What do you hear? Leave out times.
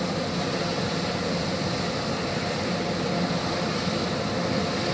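Helicopter running close by, its engine and rotor noise holding steady at one level, with no rise or fall.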